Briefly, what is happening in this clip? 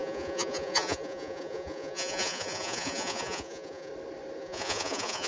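Stick welding with a 2.6 mm E6013 electrode at 75 amps DCEP: the arc is struck with a few clicks.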